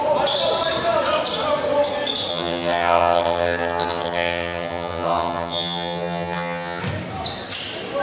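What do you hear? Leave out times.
Basketball game in a gymnasium: background voices of players and spectators talking and calling out, with a basketball bouncing on the hardwood court, echoing in the large hall.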